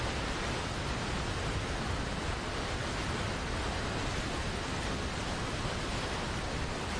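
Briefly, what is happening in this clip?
Waterfall pouring down a steep rock face: a steady, even rush of falling water.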